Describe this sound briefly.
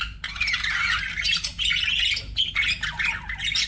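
Budgerigars chattering and warbling almost without break, with squawks and chirps mixed in and a few short pauses.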